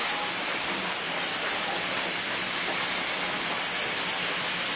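Passenger train coaches rolling past, making a steady rushing noise with no distinct wheel clicks.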